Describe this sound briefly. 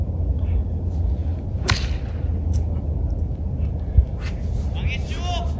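A golf iron striking a ball cleanly from dry dormant grass.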